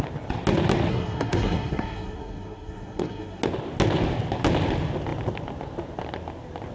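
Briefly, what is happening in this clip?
Aerial fireworks shells bursting close to the launch site: a run of sharp, loud bangs over a continuous low rumble.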